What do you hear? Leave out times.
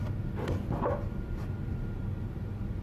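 Hands handling plastic car sun visors from a 2007 Honda CR-V on a tabletop: scattered knocks and clicks, about eight in all.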